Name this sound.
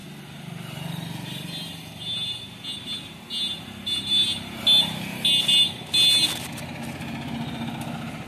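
road traffic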